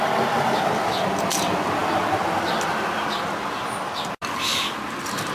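Steady outdoor rumble of passing street traffic, easing off slightly, with a few faint clicks of wire and screw being handled as a wire is fastened to an outlet's screw terminal. The sound drops out for an instant about four seconds in.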